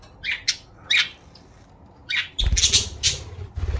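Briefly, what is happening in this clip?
Budgerigar chirps and short squawks, several brief sharp calls spaced through.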